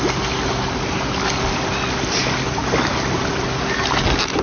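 A steady low motor hum at a constant pitch, mixed with wind and outdoor noise, with a short burst of clattering or splashing about four and a half seconds in.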